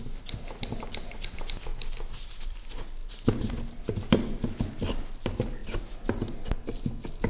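Small metal clicks and light knocks as the steel parts of a rusty K98 Mauser rifle action are handled and worked apart with gloved hands. The clicks grow denser and heavier from about three and a half seconds in.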